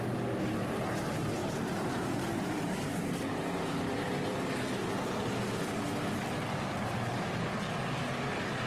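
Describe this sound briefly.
Several dirt-track stock car engines running together as the cars circle the oval, a steady loud drone whose pitch rises and falls gently as they go around.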